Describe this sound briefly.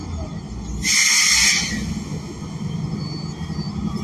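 A Cummins Westport L9N natural-gas engine and drivetrain heard from inside the bus cabin with the air conditioning off.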